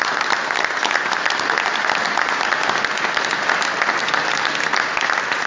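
A crowd applauding, with dense, even hand-clapping throughout.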